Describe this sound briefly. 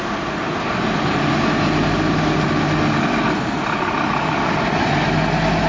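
Fire engines accelerating away on an emergency run, their diesel engines running up through the gears under heavy road noise.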